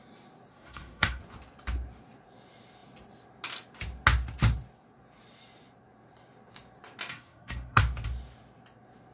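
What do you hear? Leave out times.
Plastic keycaps being pulled off a mechanical keyboard and set down on a desk.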